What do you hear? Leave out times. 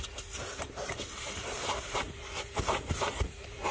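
Canister vacuum cleaner running steadily, its nozzle scraping, rubbing and knocking as it is worked over car carpet and around the seat-rail fittings.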